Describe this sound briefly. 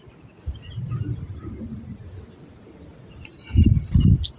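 Steady high-pitched drone of insects.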